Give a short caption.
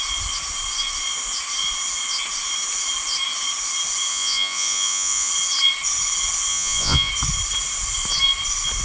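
Steady chorus of forest insects, several shrill tones held without a break.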